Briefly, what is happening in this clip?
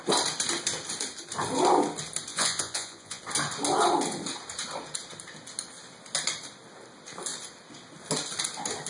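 Small terrier dogs whining and making short yips at their own reflection in a mirror.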